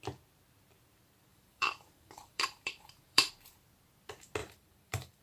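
Sticky, not yet fully activated PVA-glue slime being pulled and peeled off a ceramic mixing bowl by hand, making a scattering of short pops and clicks at irregular intervals.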